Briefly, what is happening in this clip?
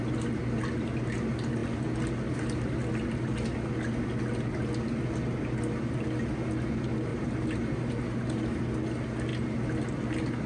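Top-load washing machine agitating a large load of towels in water: a steady motor hum under continuous churning, sloshing water. The machine is broken in, with only a little tub indexing left.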